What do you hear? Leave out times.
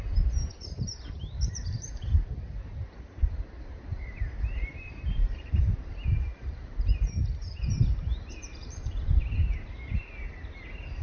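Birds singing outdoors over an irregular low rumble.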